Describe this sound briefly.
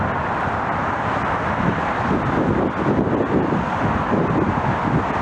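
Steady rushing roar of distant jet engines from airliners on the runway, mixed with road traffic noise, with no single event standing out.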